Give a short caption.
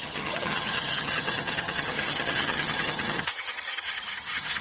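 Märklin 4122 toy steam engine running steadily with a quick mechanical clatter, driving an Arnold tinplate blacksmith whose hammer taps the anvil with a light metallic rattle.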